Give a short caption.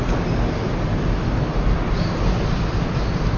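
Steady rush of water flowing through a concrete channel, with a low rumble of wind on the microphone.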